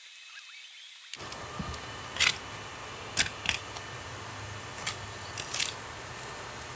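Masking tape being peeled off a camper's wooden corner trim in six short, sharp pulls. A steady low hum starts about one and a half seconds in.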